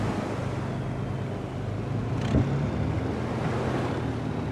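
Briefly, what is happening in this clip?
Longtail boat engine running steadily, a low hum under surf washing on the beach.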